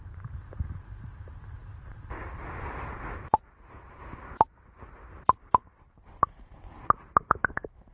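Muffled underwater sound picked up by a camera resting in shallow lake water: a low rumble of moving water, and a hiss about two seconds in that cuts off suddenly. A series of sharp clicks follows, with several in quick succession near the end.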